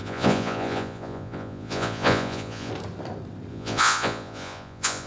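Fencing sabre blades clashing and scraping in a quick exchange: a string of sharp metallic clacks with a short ring, the loudest about three and a half seconds in and another just after five.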